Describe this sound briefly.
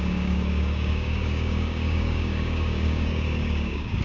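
Go-kart engine running under way, its pitch rising and falling again and again as the throttle comes off and back on, over a steady low drone.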